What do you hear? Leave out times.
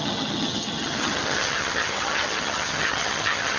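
Steady rain falling on a wet street and rooftops.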